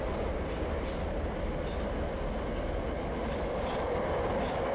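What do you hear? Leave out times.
Running noise of a Tokyo Metro 02 series subway train (unrenewed car with Toshiba IGBT-VVVF drive), heard inside the car: a steady rumble of wheels on rail.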